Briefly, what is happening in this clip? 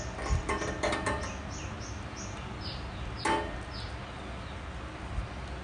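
A few sharp clicks and knocks as a rubber-jacketed power cord and its plug are handled against a welding inverter's plastic case and carry handle.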